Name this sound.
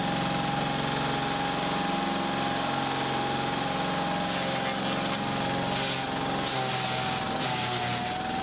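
feed crusher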